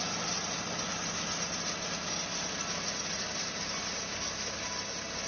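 Farm tractor's diesel engine running steadily as the tractor drives past and away, the sound easing off slightly near the end.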